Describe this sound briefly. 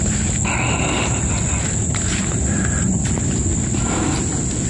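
Insects shrilling in one steady high-pitched tone, over the rustle of leaves and brush being pushed through.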